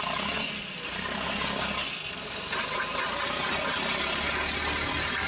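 Tractor engine running steadily as the tractor with its loaded front-loader bucket drives closer, growing louder from about halfway in, with a sharp knock near the end.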